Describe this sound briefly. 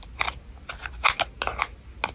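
Metal spatula tool scraping and scooping white cream makeup out of a plastic palette pan.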